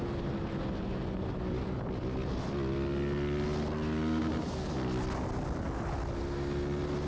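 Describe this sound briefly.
Honda CG 160 Start's single-cylinder four-stroke engine under way.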